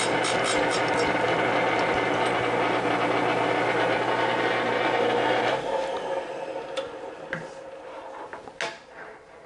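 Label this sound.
surface grinder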